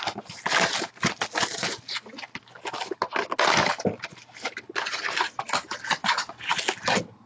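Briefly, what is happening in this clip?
Hands opening a cardboard trading-card box and handling a foil card pack: irregular rustling, scraping and crinkling of cardboard and wrapper, with a few louder snaps.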